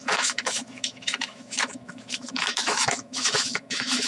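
Paper rustling in quick, irregular crinkles and scrapes as a folded letter and a white envelope are handled and slid into an orange paper mailer envelope.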